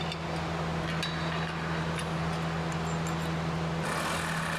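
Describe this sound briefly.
Hand tools clinking against a steel wall-boom mounting bracket: several sharp metallic clicks and taps with a short ring.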